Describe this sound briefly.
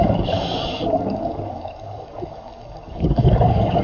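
Scuba breathing through a regulator heard underwater.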